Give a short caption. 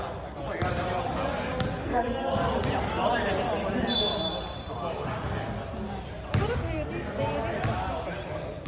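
Indistinct chatter of players in a reverberant sports hall, with a basketball bouncing on the court in scattered knocks and a couple of brief high squeaks.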